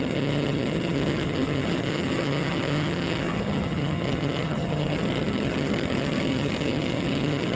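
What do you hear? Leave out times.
Racing kart engine heard from on board at full race pace, its pitch rising and falling as the throttle opens on the straights and lifts for the turns.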